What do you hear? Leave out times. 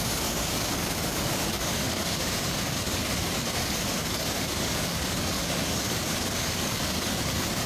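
Low, tiered forest waterfall cascades rushing steadily, swollen with muddy rainy-season water.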